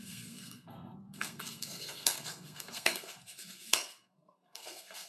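Metal spoon scraping and clicking against a small plastic cup as it scoops, with a few sharp clicks roughly a second apart.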